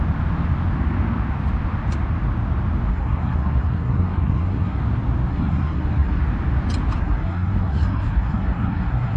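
Steady road-traffic rumble from the surrounding roundabout. A few light metal clinks from cooking pots being handled come about two seconds in and again around seven to eight seconds in.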